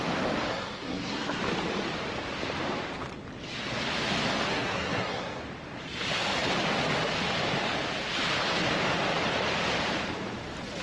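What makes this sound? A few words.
ocean waves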